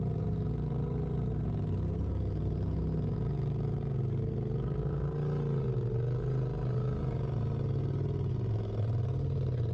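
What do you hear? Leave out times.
Polaris RZR turbo side-by-side's engine running at low speed while rock crawling, its revs rising and falling gently as the vehicle picks its way over rocks.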